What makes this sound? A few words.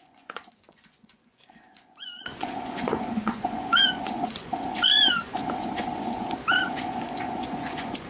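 kitten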